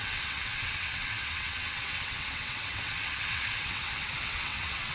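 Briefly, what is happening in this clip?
Wind rushing over a skydiver's head-mounted camera during flight under an open parachute canopy: a steady low rumble with hiss.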